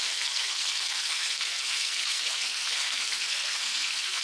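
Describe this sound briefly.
Water mill's small horizontal water wheel turning under a jet of water: the jet strikes the paddles and sprays into the channel below with a steady, hissing splash.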